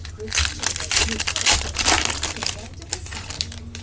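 Plastic-foil trading-card pack wrapper being torn open and crinkled by hand: a run of irregular crackling rips.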